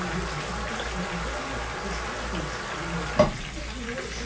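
Whole red snapper frying in hot oil, a steady sizzle, with one sharp knock about three and a half seconds in.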